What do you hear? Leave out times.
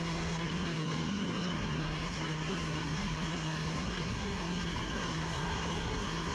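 KTM 1290 Super Duke R's V-twin engine heard from on board the bike.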